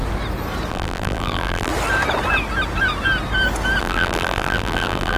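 A flock of birds calling with short honk-like calls, several a second, beginning about a second in, over a steady low rumble of waterside ambience.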